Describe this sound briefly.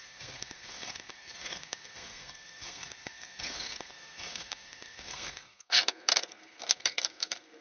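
Thin wooden slats handled by hand.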